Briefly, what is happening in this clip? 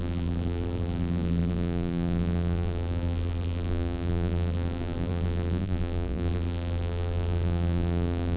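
Steady electrical hum with its overtones under an even hiss.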